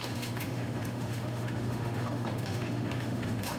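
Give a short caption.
Eggs frying in hot oil in a stainless-steel wok.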